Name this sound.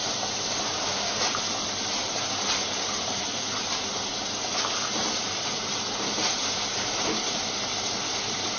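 saucepan sizzling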